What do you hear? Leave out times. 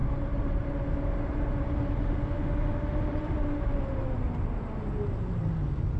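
Lyric Cycles Graffiti e-bike's electric motor whining as it rides at speed.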